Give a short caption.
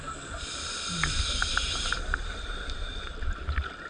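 Underwater sound of a scuba diver breathing through a regulator.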